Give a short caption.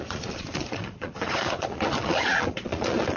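Zipper on a soft fabric rolling garment bag being drawn around to close it, in a series of uneven pulls with short pauses between.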